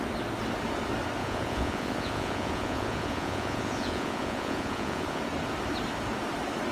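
Steady ambient noise at an open-air railway platform, with faint short high chirps about every two seconds.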